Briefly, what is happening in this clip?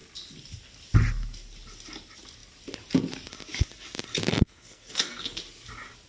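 Gunge-soaked trainers squelching and smacking in thick slime in a bathtub, in irregular wet slaps with occasional heavier thuds.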